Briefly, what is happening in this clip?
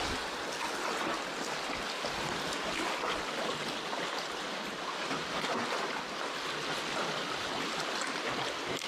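Sea water lapping and washing against the rocks, an even wash of water noise with a few faint clicks.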